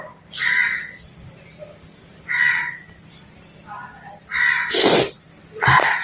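A crow cawing faintly, several separate calls a second or two apart, with a sharper, harsher burst about five seconds in.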